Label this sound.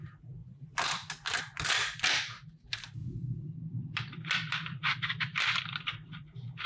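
magnetic balls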